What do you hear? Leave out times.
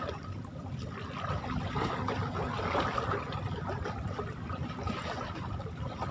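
Shallow lake water lapping and trickling around a wading fisherman, with small irregular splashes and drips as he gathers up his wet cast net.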